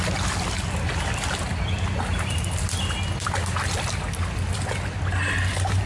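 Water splashing and sloshing in a shallow river as a hooked fish thrashes at the surface and a person wades through the shallows, with scattered sharp splashes over a steady low rumble.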